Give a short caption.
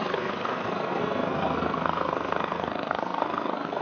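Medical helicopter's turbine engines and rotor running at high power as it lifts off: a steady heavy drone with a low throb.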